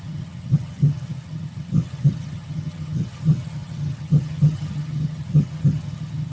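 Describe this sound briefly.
A heartbeat: low double thumps (lub-dub) repeating at a slow, even pace over a faint steady hum.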